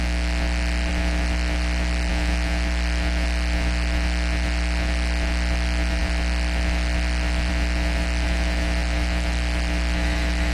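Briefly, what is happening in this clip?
Steady electrical mains hum in the audio feed.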